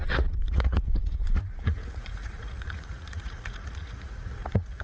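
Wind buffeting the camera's microphone as a heavy low rumble, loudest for the first second and a half and then steadier, with scattered raindrops tapping on the camera in the rain.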